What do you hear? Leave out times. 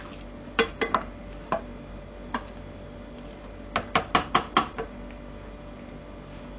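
A ladle knocking against the side of a cooking pot while stirring noodles in broth: a few scattered clinks.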